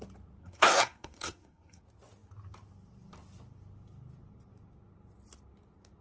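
Packing tape pulled off a handheld tape dispenser across a cardboard box: a loud screech of tape peeling off the roll about half a second in and a shorter one just after. Then only faint small handling clicks.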